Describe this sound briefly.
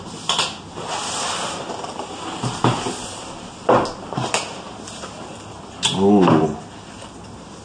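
A cardboard knife-set box being opened and handled: rubbing and rustling of the lid and insert.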